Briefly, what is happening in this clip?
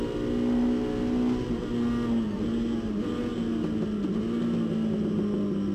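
Datsun 510 race car's four-cylinder engine at racing speed, heard from inside the stripped cabin.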